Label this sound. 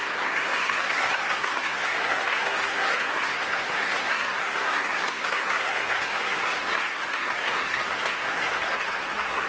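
applause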